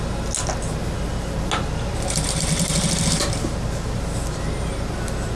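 Industrial sewing machine stitching a seam through a mink coat's lining and fur edge, running steadily with a louder spell of fast stitching about two seconds in. Two sharp clicks come in the first half.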